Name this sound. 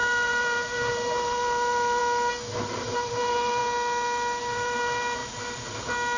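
CNC spindle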